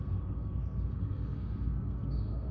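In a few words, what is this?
bird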